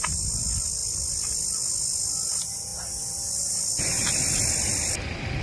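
Outdoor ambience: wind rumbling on the microphone under a steady high hiss. The background changes abruptly about three and a half seconds in.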